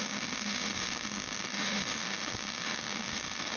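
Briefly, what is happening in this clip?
Electric arc welding on the cast-iron center section of a Ford Dana 60 axle housing.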